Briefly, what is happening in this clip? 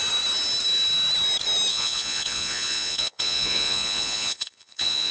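Jigsaw cutting along the curve of a thick wooden tabletop: a steady high motor whine that breaks off abruptly and resumes several times.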